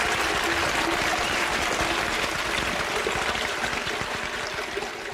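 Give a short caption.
Toilet flushing.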